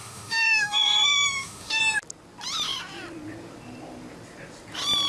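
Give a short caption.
A cat meowing over and over.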